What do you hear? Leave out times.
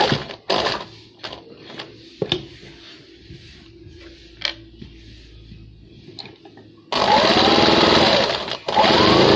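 Light clicks and rustles of fabric being handled.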